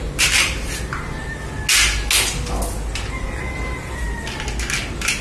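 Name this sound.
toy gun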